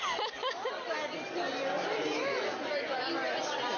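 Speech only: several overlapping voices chattering in a large, busy room, with one clearer voice in the first second.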